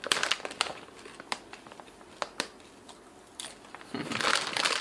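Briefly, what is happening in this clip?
Crisp spicy kerepek chips crunched and chewed close to the microphone.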